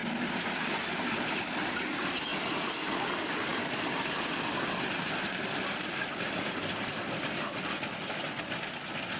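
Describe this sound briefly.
Small 18-inch gauge battery-powered trolley car running on its track, its wheels clattering over the rails.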